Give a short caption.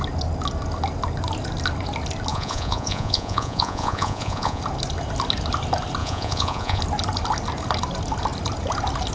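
Water trickling and dripping.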